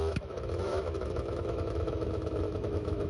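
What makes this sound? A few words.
snowmobile engine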